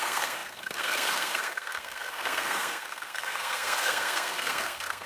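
Skis scraping and chattering over firm, sun-cupped spring snow during downhill turns, the noise swelling and easing about once a second.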